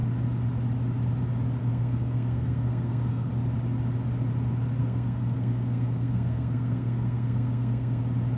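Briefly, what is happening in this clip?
A steady low hum that stays constant, with no change in pitch or level.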